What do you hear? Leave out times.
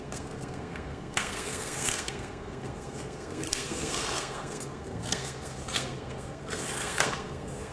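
A large cardboard box being opened with a utility knife.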